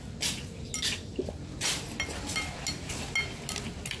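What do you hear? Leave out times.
Eating utensils clinking and scraping against a ceramic bowl of noodles, with many sharp clinks scattered throughout.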